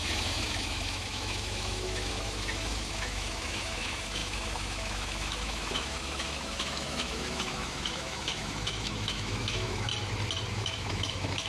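Water from a built semi-natural rock-wall waterfall splashing steadily down over stones. About halfway through, faint regular clicks come in, two or three a second.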